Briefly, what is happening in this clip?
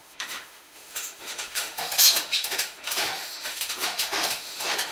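Toilet paper being torn and pulled off the roll by a pug, rustling and ripping in quick irregular bursts.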